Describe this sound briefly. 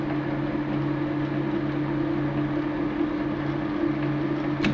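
Boxford lathe running: a steady mechanical hum from its motor and drive, with two faint clicks.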